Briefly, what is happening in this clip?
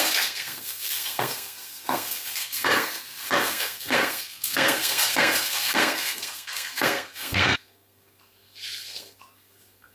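Kitchen knife dicing apple on a wooden cutting board.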